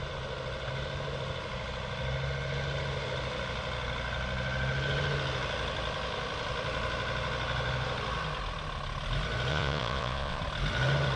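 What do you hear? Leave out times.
Jeep Grand Cherokee WJ 2.7 CRD diesel engine working at low speed as the SUV crawls over deep ruts on a dirt track, its revs rising and falling and getting louder as it comes closer.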